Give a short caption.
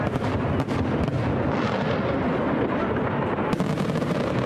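Fireworks display at a heavy barrage: many aerial shells bursting in quick, overlapping succession, a continuous din of bangs and crackle with no pause.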